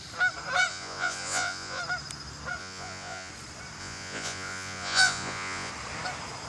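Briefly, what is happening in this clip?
A flock of geese flying overhead, honking over and over.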